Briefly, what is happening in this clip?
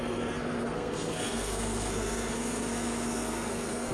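Caterpillar backhoe loader running steadily at working throttle while the hydraulic boom, stick and bucket are worked to dump dirt and swing back for the next cut.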